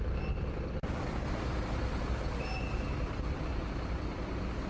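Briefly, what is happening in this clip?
Heavy vehicles running.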